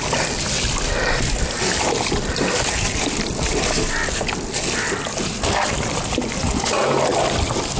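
Wet squelching and slapping of chicken and mutton pieces being hand-mixed through a thick yogurt-and-spice marinade in a large metal pot, with a plastic glove rustling, in irregular uneven strokes.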